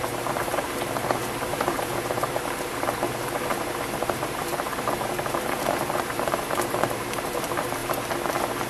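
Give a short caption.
Water boiling hard in a saucepan used as a water bath around a glass beaker: a dense, steady bubbling crackle, with a faint steady hum underneath.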